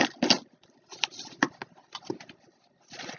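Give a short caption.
Cardboard ammunition box being opened by hand: taps, clicks and rustles of the flaps and cardboard.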